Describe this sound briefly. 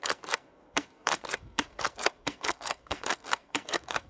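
Airsoft guns firing.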